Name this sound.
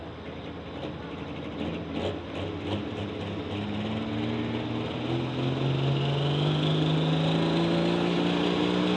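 tractor engine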